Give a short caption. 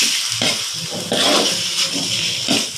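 Raw chicken pieces sizzling in hot oil and spice paste in a wok.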